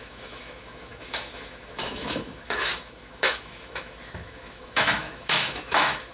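Kitchen knife knocking and scraping on a plastic cutting board as chopped potato and carrot are scraped off it into a steel cooking pot, then the board clattering down on the worktop. Irregular separate knocks, the loudest two about two-thirds of the way through.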